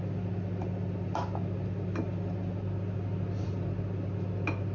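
A steady low hum, with one sharp light click about one and a half seconds in and a fainter one near the end, typical of kitchen utensils being handled during food preparation.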